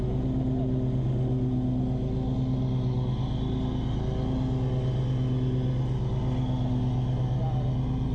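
Zero-turn mower's engine revving up during the first half-second, then running steadily at high speed.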